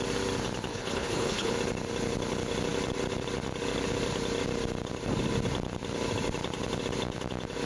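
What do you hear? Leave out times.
Raleigh Wisp moped's modified Motobecane AV7 two-stroke single-cylinder engine, fitted with a 46 mm cylinder and a Dellorto 15/15 carburettor, running on its stand.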